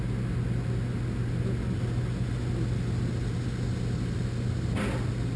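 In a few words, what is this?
ambient noise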